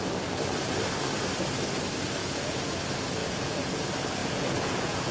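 Water gushing steadily from a sheared fire hydrant, a continuous rushing spray of water shooting up and falling back onto the pavement.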